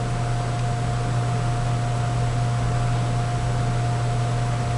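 Steady hiss with a low electrical hum and a thin, constant whine, unchanging throughout: the background noise of the recording, with no distinct event.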